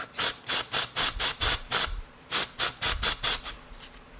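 Compressed-air blow gun firing rapid short blasts into the oil passages of a motorcycle engine case, a hissing pulse about four times a second. There are two runs of blasts with a brief pause between them, and it stops shortly before the end.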